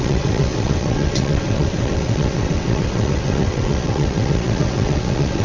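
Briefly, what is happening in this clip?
Diesel-electric locomotive's diesel engine running steadily, a low even rumble.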